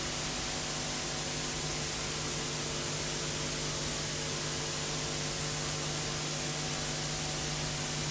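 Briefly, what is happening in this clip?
Steady hiss with a constant low hum and no other sound: the noise floor of an old analogue video recording.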